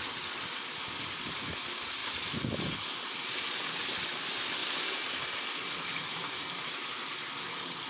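Water falling in thin sheets from spillway outlets on a stone-clad wall into a shallow pool: a steady splashing rush. A brief low rumble comes about two and a half seconds in.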